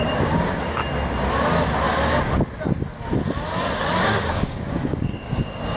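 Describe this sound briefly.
Police motorcycle engines repeatedly revving up and falling back as the bikes weave through a cone slalom.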